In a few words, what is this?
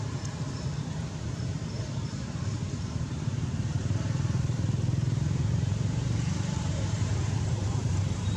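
vehicle engine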